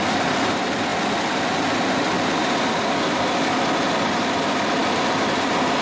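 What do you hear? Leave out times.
Helicopter cabin noise in flight: the steady drone of engine and rotor, with a steady high whine over it.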